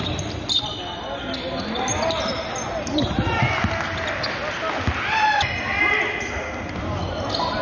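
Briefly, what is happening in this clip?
A basketball bouncing on a hardwood gym floor during play, the bounces ringing in a large gym. Indistinct voices of players and spectators run throughout.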